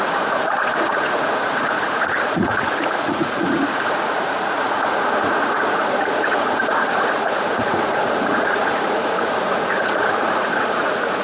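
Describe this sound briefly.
Sea kayak being paddled through calm water: the paddle blades dip and pull, with water dripping and splashing off them over a steady wash of water, and small scattered ticks and splashes throughout.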